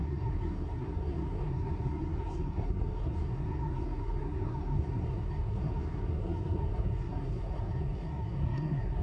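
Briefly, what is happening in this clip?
Steady drone and hum inside an Airbus A320-200 cabin on the ground, with several high, steady whines over it.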